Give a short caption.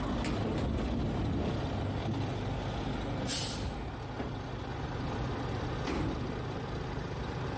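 Scania P360 truck's diesel engine running steadily, driving the hydraulic tipper as the dump body is raised.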